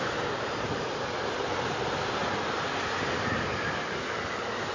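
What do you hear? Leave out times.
Container freight train passing a station platform without stopping.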